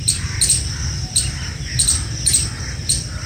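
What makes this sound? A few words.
insect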